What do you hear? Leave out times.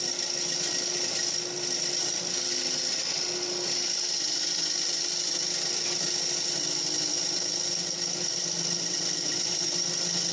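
Wood lathe running with a tool working a spinning mahogany bowl: a steady machine whine with a high hiss.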